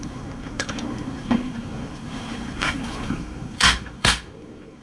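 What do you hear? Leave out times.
Sharp clicking strikes of a hand tool on the parts of an old Samsung monitor being dismantled for scrap.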